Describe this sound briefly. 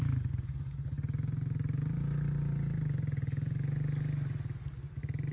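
Small motorcycle engine running close by in thick mud, with a steady pulsing note.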